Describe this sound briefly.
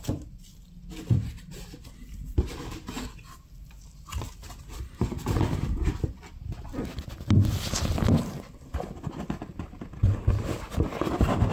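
Cardboard boxes handled by hands in nitrile gloves: irregular knocks, taps and scrapes.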